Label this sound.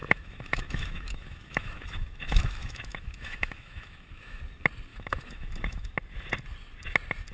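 heartbeat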